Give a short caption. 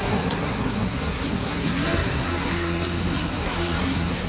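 Steady low outdoor rumble, with the fluttering of wind on the microphone.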